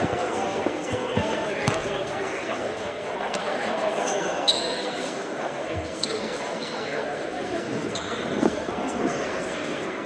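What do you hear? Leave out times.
Gym ambience during a stoppage in play.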